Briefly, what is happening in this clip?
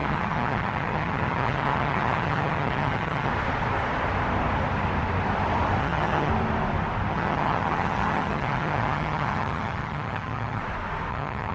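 Steady road traffic noise from a nearby street.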